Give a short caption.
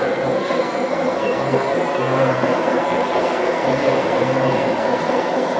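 Scale RC construction models running: a steady diesel-engine hum from their sound modules while the RC excavator works its arm, with short high beeps coming on and off through the first part.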